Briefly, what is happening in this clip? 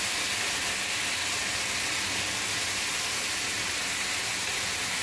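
Thick-cut bacon strips sizzling steadily in a hot skillet.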